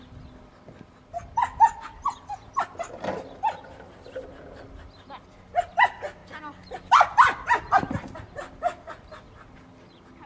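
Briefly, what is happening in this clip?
A dog barking in several volleys of short, quick barks spread through the clip.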